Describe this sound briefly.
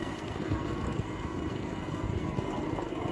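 Motorcycle engine running as the bike is ridden along at a steady pace.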